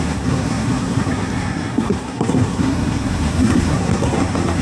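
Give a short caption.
Ford Bronco's engine running steadily at low crawling speed as it climbs over boulders.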